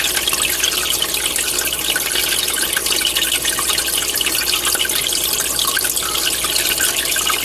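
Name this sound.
aquarium water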